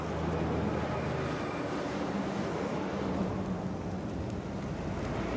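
Loud, steady rush of a hailstorm: falling hail and wind. Under it, a passing semi truck's engine hum fades out over the first couple of seconds.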